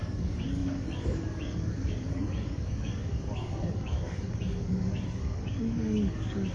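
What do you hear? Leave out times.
Outdoor ambience.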